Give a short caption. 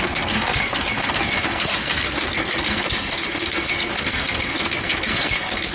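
Antique flywheel gas engine running and driving a Domestic water pump, the pump plunger and linkage clattering with rapid, even clicks.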